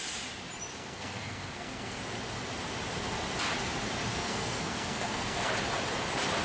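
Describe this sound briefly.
Steady machinery noise of a factory conveyor line, with a continuous high hiss.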